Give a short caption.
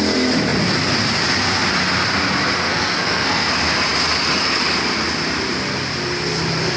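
Steady hiss of a running home aquarium, with air bubbles rising through the tank.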